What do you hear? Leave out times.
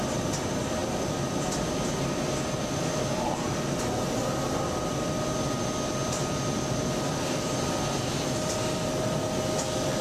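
Steady machine-shop machinery noise.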